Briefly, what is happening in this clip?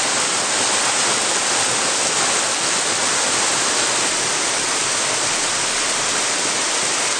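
Waterfall pouring over a rock ledge.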